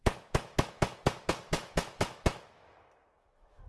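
A firearm fired rapidly, about eleven shots in a little over two seconds, roughly five a second, each a sharp crack with a short echo, then stopping.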